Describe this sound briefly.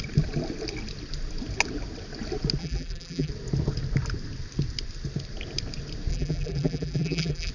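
Muffled underwater sound from a camera held below the surface: low water rumble and gurgling with scattered sharp clicks.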